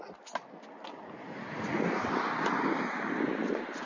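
Tennis ball being struck by a racket and bouncing on a hard court: a few sharp pops, the loudest just after half a second in and near the middle, over a rushing noise that swells from about one and a half seconds in.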